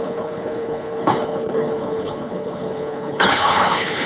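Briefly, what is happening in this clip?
MIG welder humming.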